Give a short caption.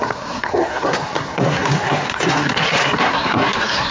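Metal grill tongs clicking and knocking as lamb chops are handled.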